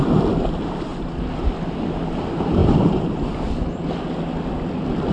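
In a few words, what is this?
ocean waves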